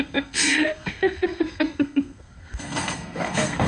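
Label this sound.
laughter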